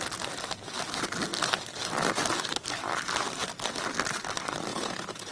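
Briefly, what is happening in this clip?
Thin rolling paper crinkling and rustling between the fingers as a joint is rolled.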